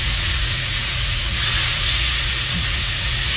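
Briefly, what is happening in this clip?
Pork chops frying in a pan: a steady sizzle with faint irregular crackles, over a low steady hum.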